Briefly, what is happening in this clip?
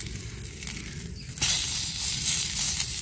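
Food frying in oil in a pan over a twig stove, sizzling with fine crackles.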